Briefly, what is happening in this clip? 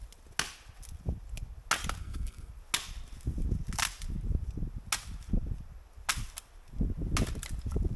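Axe splitting firewood rounds.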